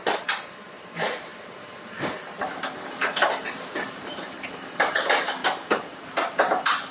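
Irregular light metallic clinks and knocks, a dozen or more, from car-body parts and hand tools being handled, with a faint steady hum starting about two and a half seconds in.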